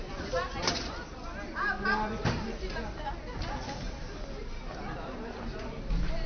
paris, noisiel, indoor food market
indoor food market in the evening
international city scapes - social ambiences and topographic field recordings
Noisiel, France